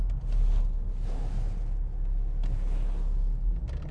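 Steady low road and engine rumble inside a moving car's cabin. A soft hiss swells for about two seconds in the middle.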